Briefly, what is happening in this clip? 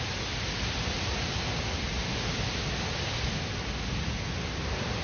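Heavy rain pouring down in a storm, a steady hiss that swells louder now and then.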